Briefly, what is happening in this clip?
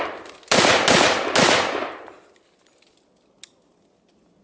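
Gunshots fired one at a time in short strings, each trailing off in a long echo.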